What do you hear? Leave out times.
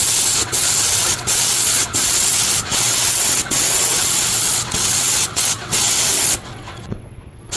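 Paint spray gun hissing as it sprays paint onto house siding, in a series of trigger pulls with short breaks between strokes.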